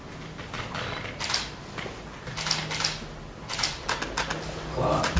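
Hushed room during a minute's silence: faint scattered clicks and rustles over a low intermittent hum, with louder shuffling movement near the end.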